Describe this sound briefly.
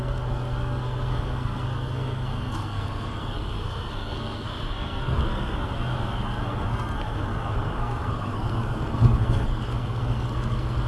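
Car driving on a rain-wet highway, heard from inside the cabin.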